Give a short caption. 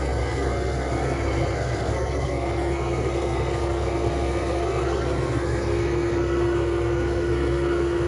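Massey Ferguson 6712 tractor's diesel engine running steadily.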